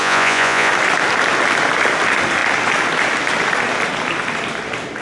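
Audience applauding, steady at first and then fading away near the end.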